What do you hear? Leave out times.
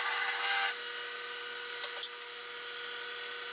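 Wood lathe running with steady tones.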